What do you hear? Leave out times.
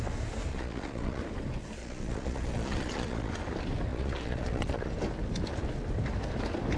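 Wind rushing over the microphone as an Ibis Ripmo mountain bike descends a dry dirt trail, with a steady low rumble of tyres on the ground and frequent short rattles and knocks from the bike over bumps.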